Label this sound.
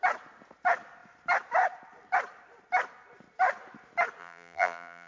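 dog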